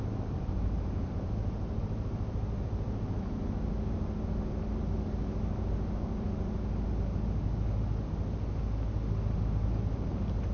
Berlin: Vermessungspunkt Friedel- / Pflügerstraße - Klangvermessung Kreuzkölln ::: 08.09.2010 ::: 01:57